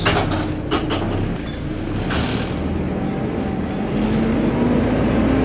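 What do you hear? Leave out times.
Volvo B7TL's engine cooling fan whining steadily, the hoover-like sound these buses are known for, over the diesel engine running underneath.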